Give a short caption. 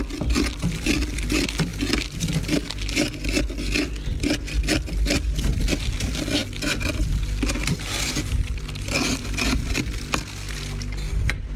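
Thick, snowy frost being scraped off the inside wall of a freezer with a metal spoon.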